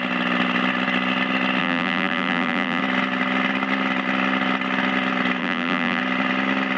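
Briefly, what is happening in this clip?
Mercury 55 HP two-stroke outboard motor running at idle.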